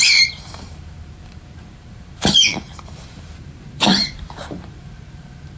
Sound effects > Animals
Small Dog wheezing & coughing
Small dog wheezing, coughing, licking and breathing. 15-year old Chihuahua/Poodle mix.
animal, bark, cough, coughing, dog, licking, pet, wheezing